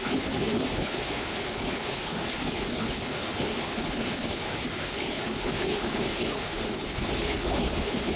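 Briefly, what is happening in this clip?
Heavy monsoon rain falling steadily.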